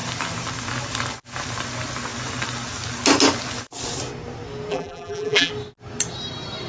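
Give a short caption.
A few light clicks and clinks of a spoon against a spice container as spices are scooped out.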